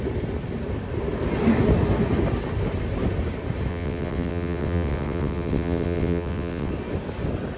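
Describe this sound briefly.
Indian Railways Sachkhand Express passenger train running along the track, heard from an open coach doorway: a steady, loud rumble and rush of wheels on rail.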